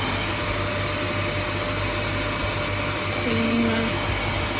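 Dyson cylinder vacuum cleaner running steadily: a constant motor tone over rushing air.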